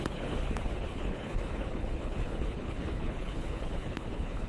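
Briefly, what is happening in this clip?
Wind rushing and buffeting over a camera on a moving motorcycle at road speed, with the bike's engine droning steadily underneath and a thin high whine that wavers slightly in pitch.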